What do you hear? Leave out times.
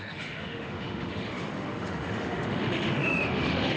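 Ocean surf.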